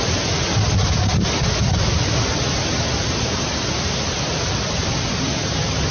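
Steady rushing hiss of wind on the microphone, with uneven low buffeting.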